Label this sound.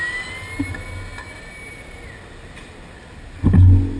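wind noise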